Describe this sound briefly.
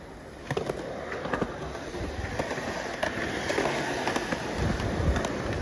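Skateboard wheels rolling on smooth concrete.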